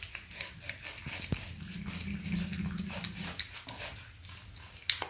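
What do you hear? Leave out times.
A Persian cat eating salmon: many quick wet clicks and smacks of chewing and licking.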